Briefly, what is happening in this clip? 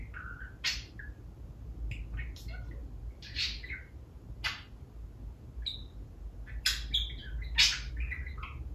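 Budgerigar chattering.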